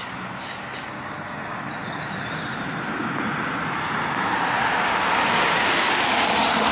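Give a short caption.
Jet noise from a Boeing 737's CFM56 turbofan engines as the airliner passes overhead.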